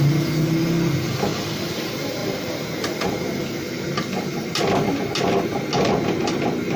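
Potato finger chips sizzling in hot oil in an aluminium karahi, a steady hiss, with a metal slotted spoon clicking and scraping against the pan as the chips are lifted out to drain, the clicks coming mostly in the second half.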